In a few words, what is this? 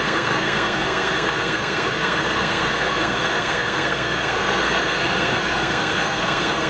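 lathe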